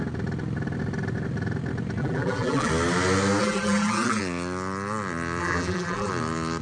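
Tuned racing motorcycles, a bored-out Yamaha Vega and a ported Suzuki Satria FU, held at high revs on the start line and then launching about two and a half seconds in. They accelerate hard away through the gears, the pitch climbing and dropping back at each shift about once a second, and grow fainter near the end.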